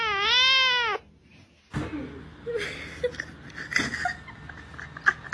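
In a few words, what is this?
kitten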